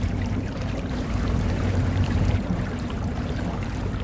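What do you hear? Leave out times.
Boat engine running at low speed, a steady low hum, with water trickling and splashing at the hull.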